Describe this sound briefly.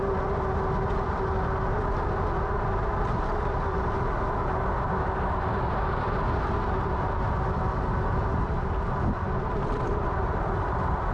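A fat-tire electric bike's 750 W motor whines steadily over a constant rumble of wind and tyre noise while riding.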